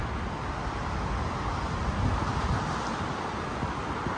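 Steady outdoor street noise, with wind rumbling unevenly on the microphone over road traffic.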